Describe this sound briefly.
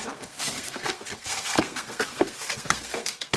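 Hands handling and opening a cardboard shipping box.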